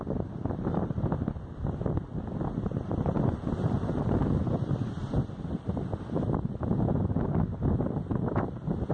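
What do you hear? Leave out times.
Waves breaking and washing over a rocky shore, mixed with wind buffeting the phone's microphone.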